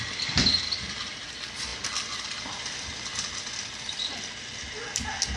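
Battery-powered Thomas TrackMaster toy train motor whirring, its small gears clicking, with a knock of plastic toys about half a second in.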